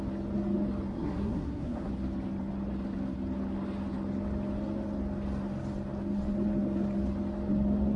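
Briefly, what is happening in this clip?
Jet ski engine running steadily at low speed.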